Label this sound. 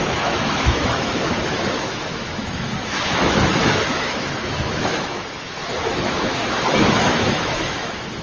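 ocean waves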